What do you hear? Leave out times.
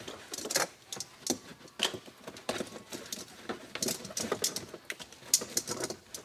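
Handling noise from a truck's floor carpet being lifted and pulled back over wiring: rustling and scraping with irregular clicks and knocks.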